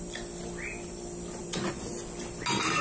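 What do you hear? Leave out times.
A metal spoon clinking and scraping against ceramic plates and bowls.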